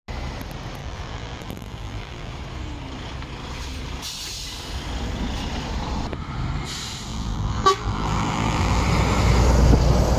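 Lorry engines running as trucks move past, the low rumble building toward the end, with one brief horn toot about two-thirds of the way through. The sound drops out for a moment near the start.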